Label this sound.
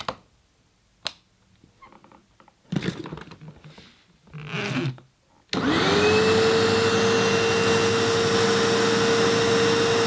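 vacuum cleaner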